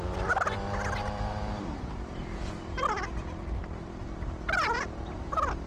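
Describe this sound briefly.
Motorcycle engine running while riding along a street.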